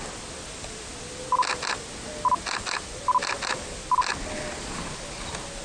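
Nikon DSLR taking a burst of photos: four short autofocus-confirmation beeps, each followed by one or two quick shutter clicks, in about three seconds.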